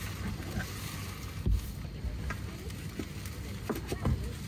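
Board panels of a knock-down table knocking as they are handled and fitted together in a car's cargo area: a heavy thump about one and a half seconds in, then two lighter knocks near the end, over a steady low background rumble.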